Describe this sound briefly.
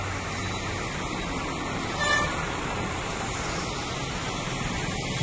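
Heavy rain falling on a wet road while traffic drives through it: a steady hiss of rain and tyres on water, with engines passing.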